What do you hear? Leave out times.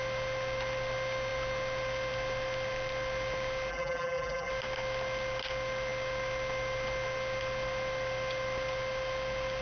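Steady electrical hum with a high, even whine, and a few faint clicks of plastic puzzle pieces being handled and fitted together.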